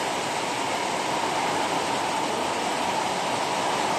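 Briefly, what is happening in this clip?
Torrential rain pouring down on a street: a steady, unbroken rush of heavy rainfall.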